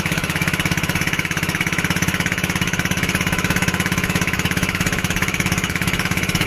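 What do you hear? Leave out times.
Motor of a boat towing a banana boat, running steadily at speed, with the rush of water and wind past the boat.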